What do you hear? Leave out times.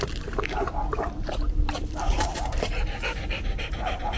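A Jindo-mix country dog panting in quick repeated breaths, winded after running on the leash.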